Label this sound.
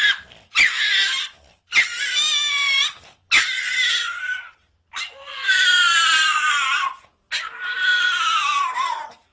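dog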